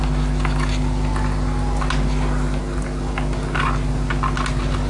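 Scattered light clicks and taps of RCA cable plugs being pushed into the back of a set-top box and the box being handled, over a steady low electrical hum.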